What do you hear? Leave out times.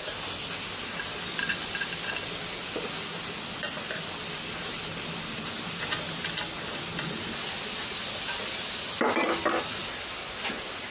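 Aerosol spray-paint can hissing in bursts.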